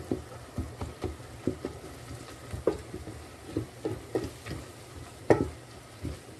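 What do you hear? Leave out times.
A spoon stirring and scraping onions with oil and berbere in a metal pot as they fry, making many sharp clicks against the pot over a steady sizzle.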